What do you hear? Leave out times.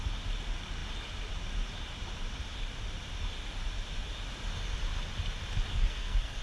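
Steady rush of water below the dam, with wind on the microphone rumbling underneath.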